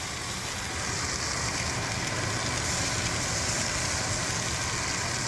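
Blackened-seasoned fish fillets sizzling in hot butter and oil in a cast iron skillet on medium-high heat, a steady frying hiss that grows a little louder about half a second in as the fillets go into the pan.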